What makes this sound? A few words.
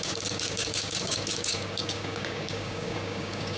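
pastel rubbing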